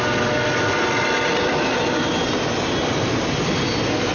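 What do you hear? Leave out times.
Locomotive multi-chime air horn sounding four blasts, the last two close together, as a double-stack intermodal freight train passes. Under the horn and after it comes the steady rumble and clatter of the cars' wheels on the rails.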